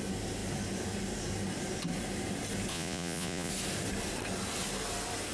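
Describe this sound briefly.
Push-button dual-flush toilet flushing.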